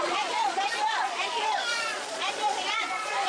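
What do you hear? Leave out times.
Many children's voices talking and calling out over one another, with the steady spray and splash of splash-pad water jets underneath.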